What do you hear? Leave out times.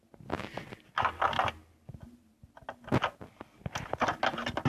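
Small hard objects, likely toys, clattering and rustling as they are handled, in four short bursts of clicks separated by brief pauses.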